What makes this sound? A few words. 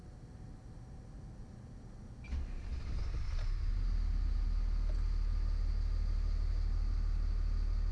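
motor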